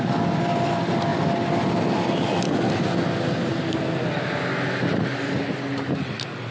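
Street traffic: a car passing with a steady engine hum, over wind rumble on the microphone, with a few light clicks.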